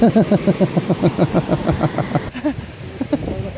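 A woman laughing hard: a long run of quick, rhythmic laughs, each dropping in pitch, that weaken and die away near the end.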